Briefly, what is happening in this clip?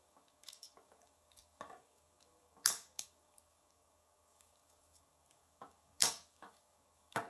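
Plastic K'nex pieces clicking and snapping as they are fitted together by hand: scattered single clicks.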